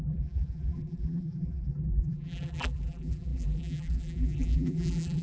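Steady low rumble of wind buffeting the microphone. About two and a half seconds in there is one sharp click, followed by scratchy rustling and scattered clicks.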